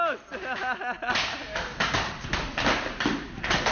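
Jiu-jitsu belts lashing against a newly promoted brown belt's gi as he runs a promotion gauntlet: a rapid, irregular string of sharp smacks from about one and a half seconds in. Group shouting goes on throughout, and a long held shout ends just after the start.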